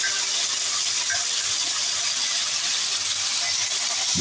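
Boneless chicken, chopped onion and crushed garlic sizzling in oil in a karahi, a quiet, steady hiss with a few faint crackles.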